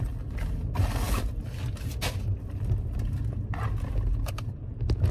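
Hands rummaging through a tote bag, rustling and scraping its contents in a few short bursts, over a steady low car-cabin rumble.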